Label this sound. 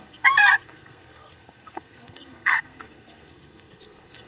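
lorikeet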